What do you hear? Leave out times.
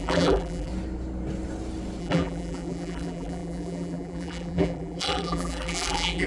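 Scattered knocks and clatter of household items being handled and set down on a kitchen counter during clean-up.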